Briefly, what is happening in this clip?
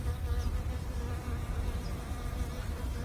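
A bee buzzing in flight among flowers.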